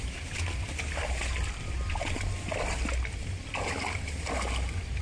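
Hands splashing and sloshing in shallow muddy water thick with water plants, groping for fish, in a string of small irregular splashes.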